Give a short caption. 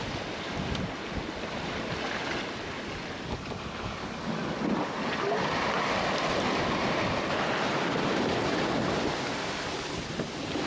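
Sea water rushing and splashing along a sailboat's hull as it sails through rough waves, with wind buffeting the microphone. The noise swells and falls in surges.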